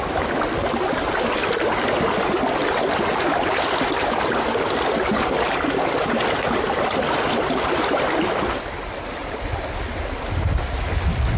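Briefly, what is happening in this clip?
Shallow stream running over rocks, a steady rushing trickle of water.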